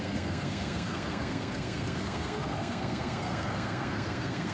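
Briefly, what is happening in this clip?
Freight train of tank cars rolling past with a steady rumble and wheel clatter.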